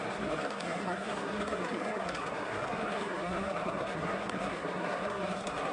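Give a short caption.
Stick-welding arc burning a 6013 electrode on a vertical joint, crackling and sizzling steadily, with a low steady hum underneath.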